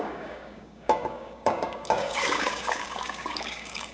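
Water poured in a steady stream into a pressure cooker pot holding chicken and vegetables. It starts about a second in and grows fuller about two seconds in.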